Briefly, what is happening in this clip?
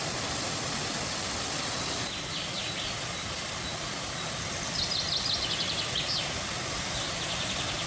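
Waterfall and stream rushing steadily.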